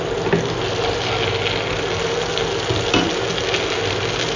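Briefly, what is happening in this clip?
Marinated prawns sizzling in coconut oil in a nonstick frying pan as a spatula turns them.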